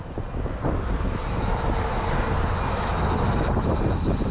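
A vehicle passing on the road: a steady rushing noise that swells through the middle and eases off near the end.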